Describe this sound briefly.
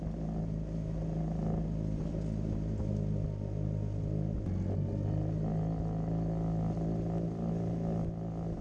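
Suzuki DF20A four-stroke outboard motor running steadily, driving a small aluminium boat along, with water rushing past the hull.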